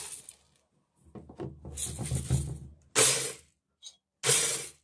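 Dried corn kernels poured into a stainless-steel teapot, pattering against the metal. Then kernels rattle and clatter in the pot, and two short loud spells of about half a second each come as an angle grinder whirls the kernels inside.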